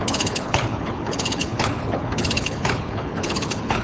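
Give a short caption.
ZJ-217 HuaEn fabric pleating machine running and pleating cloth.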